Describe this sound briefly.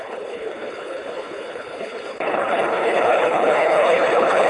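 A 5-inch gauge ride-on miniature train rolling along its track, a steady rushing of wheels on rail.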